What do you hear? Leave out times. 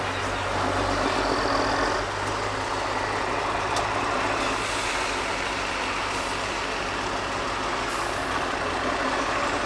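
8x8 Tatra trial truck's diesel engine working hard under load as the truck crawls up a steep slope.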